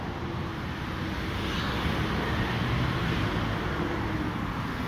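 City street traffic noise: a steady wash of car engines and tyres, a little louder in the middle as vehicles pass.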